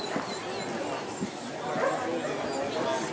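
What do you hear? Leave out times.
A dog giving several short, high-pitched cries over a steady murmur of voices in a large hall.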